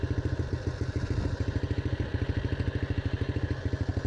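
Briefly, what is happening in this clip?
Small dirt bike engine running under way, revving up and easing off with the throttle.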